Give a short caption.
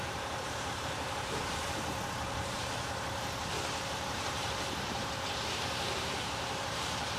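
Fire engine running its pump at a steady speed: a constant engine drone with a steady whine, mixed with the hiss of fire hoses spraying water.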